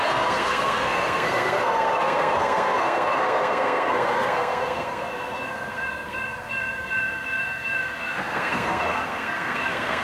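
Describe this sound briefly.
Railroad crossing warning bells ring steadily while road traffic passes.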